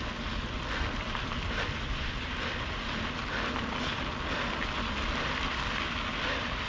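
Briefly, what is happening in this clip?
Steady wind and road noise of a bicycle ride.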